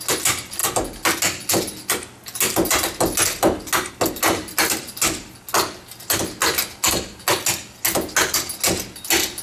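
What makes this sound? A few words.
footsteps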